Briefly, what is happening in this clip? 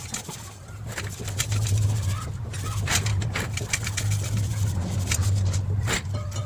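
A cloth rag rubbing back and forth along a rusty steel office-chair leg, giving a run of short scratchy wiping strokes.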